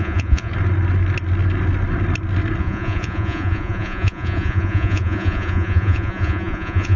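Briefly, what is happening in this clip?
Steady low rumble of wind and road vibration picked up by a seat-post-mounted GoPro Hero 2 on a moving road bicycle, with frequent small knocks from bumps in the road surface.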